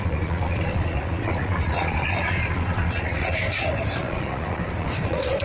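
Indian street dog eating noodles from a steel bowl: faint chewing and licking with scattered small clicks against the metal bowl.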